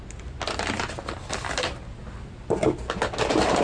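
Plastic package of soft-plastic fishing baits crinkling and rustling as it is handled, in two spells of crackle with small clicks, the second starting near the middle.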